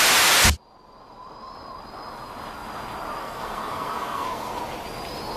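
Loud television static hiss that cuts off with a thump less than a second in. A low rumbling noise with a faint wavering whistle follows and slowly swells.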